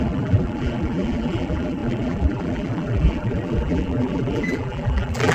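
Panasonic microwave oven running with a steady hum. Near the end a short beep sounds, then the door latch clacks as the door is pulled open.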